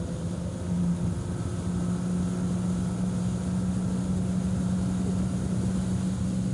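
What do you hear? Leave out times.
Pontoon boat's outboard motor running under way.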